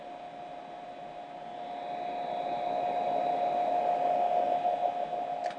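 A slow, deep breath, heard as a soft hiss that swells over a few seconds and falls away near the end, over a steady faint hum. There is a small click just before the end.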